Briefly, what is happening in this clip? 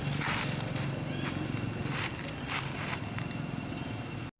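Forest ambience: a steady low hum and a few thin steady high tones, broken by several short rustles or crunches.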